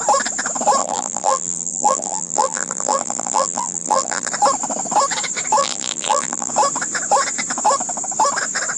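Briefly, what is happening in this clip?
White-breasted waterhen calls.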